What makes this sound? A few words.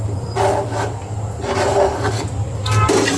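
stirring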